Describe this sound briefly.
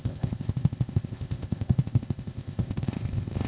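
Motorcycle engine running loud through a LeoVince carbon-fibre slip-on exhaust: a steady, fast idle putter.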